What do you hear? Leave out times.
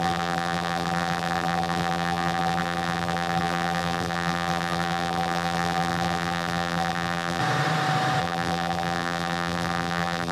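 Steady hum with a constant whine and a hiss from a deep fryer running on high while strips of namak paray dough fry in the oil.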